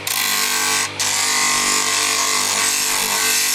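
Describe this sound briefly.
Electric motor driving an abrasive disc, humming steadily while it grinds and shapes the wooden handle scales of a full-tang kukri with a dense hiss.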